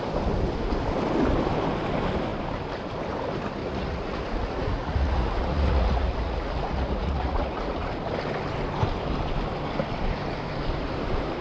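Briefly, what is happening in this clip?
Sea waves washing against shoreline rocks.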